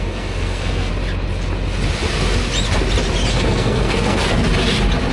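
Water splashing and churning as an inflatable raft slides off a trailer into a river, growing louder in the second half, over a steady rumble of wind on the microphone.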